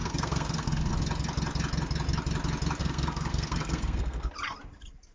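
Fiat 352C crawler tractor's diesel engine running with a steady rapid clatter, then shut off: it cuts out about four seconds in.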